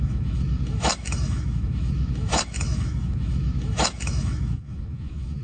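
Golf club heads striking balls off the tee: three sharp cracks about a second and a half apart, over a steady low rumble.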